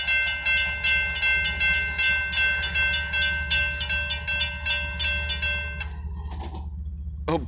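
Railroad crossing bell ringing in rapid, even strokes, over a steady low rumble. The bell cuts off suddenly about two-thirds of the way in: the crossing deactivates although it was expected to stay on.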